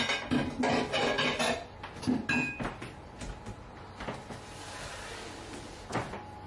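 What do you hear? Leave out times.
Kitchen worktop handling sounds.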